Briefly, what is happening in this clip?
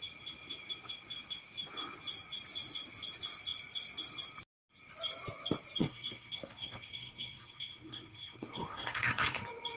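Night chorus of crickets: a steady high-pitched trill.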